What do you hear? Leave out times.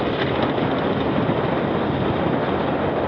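Steady rush of wind and propeller wash over the microphone of a camera mounted on the wing strut of an electric-powered Zigolo ultralight as it speeds across grass.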